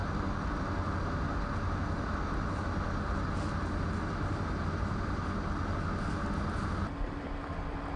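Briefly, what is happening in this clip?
Fire engines' diesel engines.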